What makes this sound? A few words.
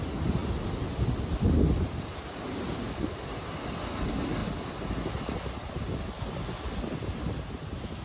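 ocean waves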